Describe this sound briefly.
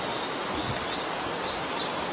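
Flies buzzing around at a steady level.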